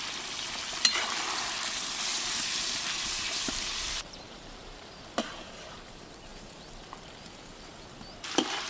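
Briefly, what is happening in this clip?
Hot oil frying and sizzling in a cast-iron kazan, in two long stretches of steady hiss with quieter sizzling between them.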